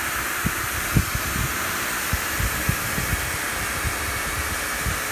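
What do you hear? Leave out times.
Electric pressure washer spraying a high-pressure water jet onto a tractor's bodywork and tyres.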